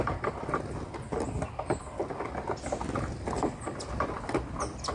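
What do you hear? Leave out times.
Tanagers and thrushes hopping, landing and pecking on a corrugated fibre-cement roof sheet strewn with cut fruit and cornmeal: irregular light taps and scrabbling of feet and bills on the sheet.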